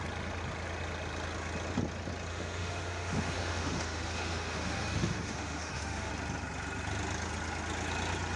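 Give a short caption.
Tractor engine running steadily as it pulls a mouldboard plough through dry soil.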